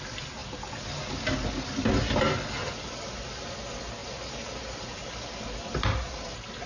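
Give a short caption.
Kitchen faucet running into a stainless steel sink as coffee-equipment parts are rinsed by hand, with occasional clatters of the parts against the sink.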